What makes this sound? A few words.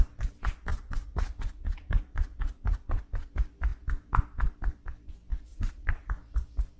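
massage tapping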